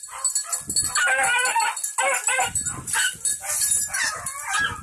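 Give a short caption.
A 15-week-old hound puppy yelping and baying over and over while chasing a rabbit, in quick runs of short calls with brief pauses between them.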